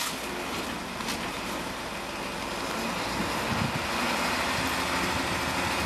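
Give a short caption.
Heavy vehicle engine running steadily during a crane recovery of a stuck truck.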